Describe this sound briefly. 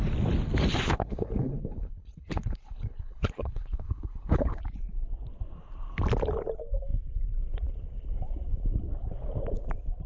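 Water sloshing, splashing and gurgling close against a waterproof GoPro action camera as it is swept through river water and dipped under the surface, with a heavy muffled rumble and irregular knocks and bubbling.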